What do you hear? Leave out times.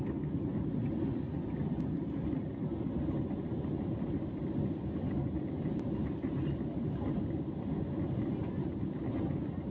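Steady cabin noise of an Airbus A320-family jet airliner in flight, heard from a window seat: a constant low rush of engines and airflow that does not change.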